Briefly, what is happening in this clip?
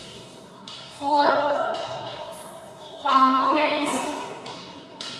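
Chalk tapping and scratching on a blackboard as words are written, in short sharp clicks.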